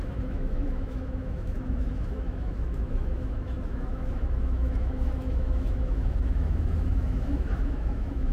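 City street traffic: a steady low engine rumble with a steady hum, swelling a little in the middle.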